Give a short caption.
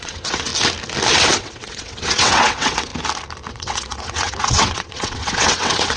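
Brown kraft packing paper being torn open and crumpled by hand, in irregular rushes of rustling and ripping.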